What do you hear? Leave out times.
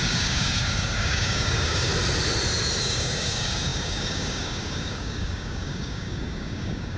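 Jet airliners on final approach passing low overhead: steady jet engine noise with a high whine that slides down in pitch as a plane goes by.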